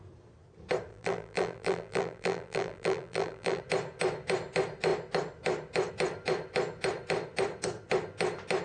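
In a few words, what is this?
metal file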